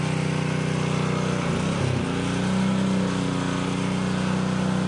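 DeWalt 3400 psi gas pressure washer's small engine running steadily. About two seconds in its note dips briefly and then recovers, as the spray wand is triggered and the engine takes up the pump's load.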